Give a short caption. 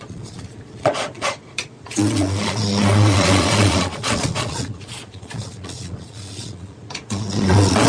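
Small electric motor turning a cricket bat in a binding jig as twine is wound onto the handle, running with a steady hum.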